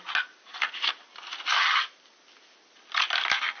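A plastic packet of adhesive nail bandages being opened and handled: a short crinkling rustle about halfway through, with a few sharp clicks and ticks before and after.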